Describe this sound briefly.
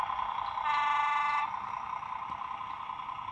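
Sound-fitted OO gauge model diesel locomotive running.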